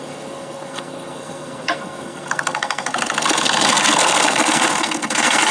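A wood lathe runs with a steady hum. From about two and a half seconds in, a bowl gouge bites into the spinning black locust bowl: a loud, rapidly pulsing cut as the gouge takes away a sharp ledge of wood on the rim.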